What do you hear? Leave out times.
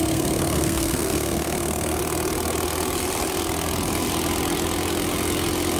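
Coleman CT200U minibike's 196cc single-cylinder four-stroke engine running while riding, a steady drone.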